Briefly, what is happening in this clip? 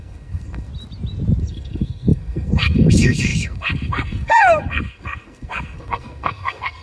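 A small herding dog barking.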